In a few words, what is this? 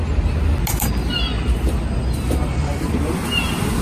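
street traffic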